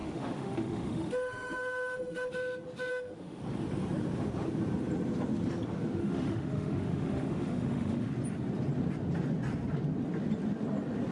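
Sóller tram sounding its horn, a single pitched tone held for about two seconds with a couple of short breaks near its end, starting a little under one and a half seconds in. Then its wooden cars rumble and clatter past close by, wheels running on the street rails.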